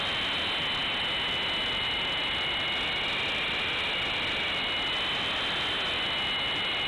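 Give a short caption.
E-sky Big Lama coaxial electric RC helicopter in flight, heard from a camera mounted on board.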